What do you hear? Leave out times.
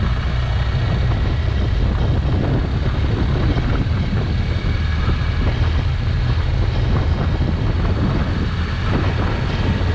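Motorcycle riding along at a steady cruise, its engine running under a steady low rumble of wind on the microphone.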